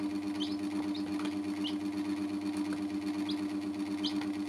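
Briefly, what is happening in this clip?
Young chicks peeping.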